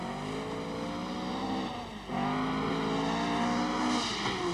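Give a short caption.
Rally car engines revving hard through gravel-stage corners, the pitch climbing and dropping again and again with throttle and gear changes. Several different cars follow one another, with abrupt jumps in loudness where one pass cuts to the next.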